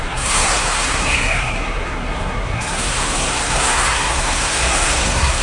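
Steady outdoor background noise: a low rumble under an even hiss.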